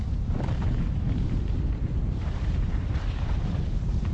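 Wind buffeting the microphone in a steady low rumble while skiing, with skis hissing and scraping over groomed artificial snow in swells every second or two.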